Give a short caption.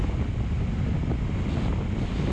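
Steady low rushing noise with no breaks: wind buffeting the microphone.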